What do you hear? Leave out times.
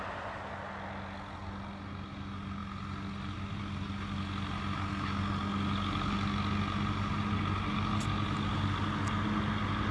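Tractor diesel engine running steadily with a side-mounted mulching mower working grass, a steady engine hum under a rushing noise that swells and fades several times.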